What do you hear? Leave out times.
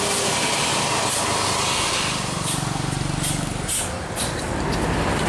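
Mercedes-Benz tour coach's diesel engine running as it rounds a sharp bend and passes close by, with several short hisses of air from its air brakes.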